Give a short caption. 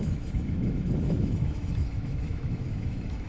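Steady low rumble of a small fishing boat at sea, its engine running with wind buffeting the microphone.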